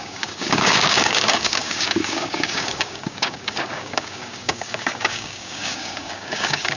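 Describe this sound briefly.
Fresh figs being handled in a paper-lined crate.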